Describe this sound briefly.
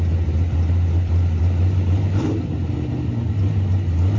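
Car engine revved repeatedly.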